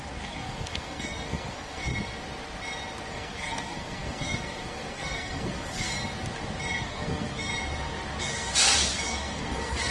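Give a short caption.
CN freight train of auto-rack cars approaching and passing close by, growing louder.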